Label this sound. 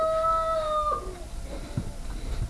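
rooster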